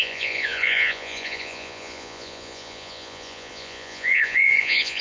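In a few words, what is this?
bird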